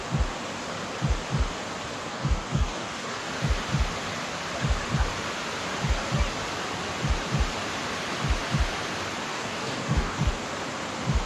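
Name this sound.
creek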